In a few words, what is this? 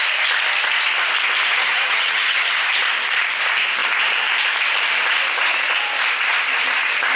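applause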